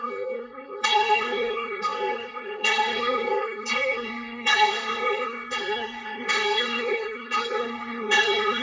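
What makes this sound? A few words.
church bell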